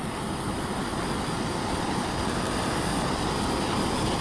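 Handheld blowtorch flame hissing steadily as it singes the pin feathers off a plucked duck, growing slightly louder.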